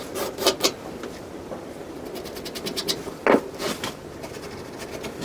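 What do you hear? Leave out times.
Power saws cutting a beech blank.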